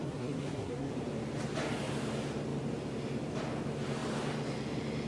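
Heavy breathing after exertion: two soft, rushing exhales about one and a half and three and a half seconds in, over a steady low room hum.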